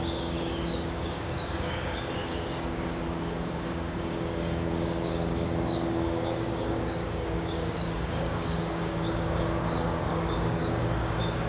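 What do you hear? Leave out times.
Outdoor ambience.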